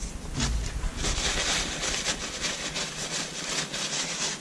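A small steel trigger being rubbed back and forth on a diamond hone, a dense scraping hiss of many quick strokes from about a second in until shortly before the end, to smooth high spots and burrs off its sides.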